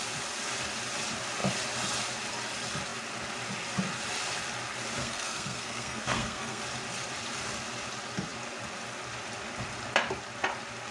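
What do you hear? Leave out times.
Sweet-and-sour sauce sizzling in a hot nonstick wok with pineapple chunks and bell peppers while a spatula stirs it to dissolve the sugar.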